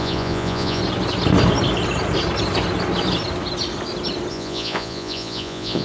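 Small birds chirping rapidly, many short high calls one after another, over a low steady engine hum. A single dull thump comes a little under one and a half seconds in.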